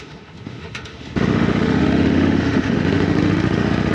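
Harley-Davidson Fat Bob's V-twin engine running steadily, coming in suddenly about one and a half seconds in after a quiet stretch.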